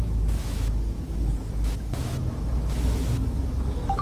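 Steady low vehicle rumble heard from inside a car, with four short bursts of hiss.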